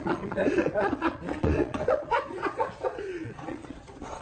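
People laughing and chattering without clear words, with a dull thump about one and a half seconds in.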